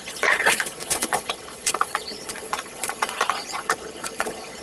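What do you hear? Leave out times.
Irregular light metallic clicks and clinks of a socket wrench working on an ATV wheel's lug nuts.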